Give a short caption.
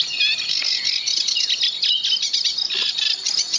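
Steady, high-pitched insect trilling made of many quick pulses, with small birds giving short chirps and gliding whistled notes over it at intervals.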